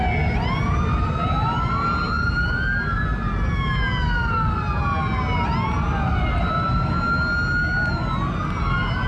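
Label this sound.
siren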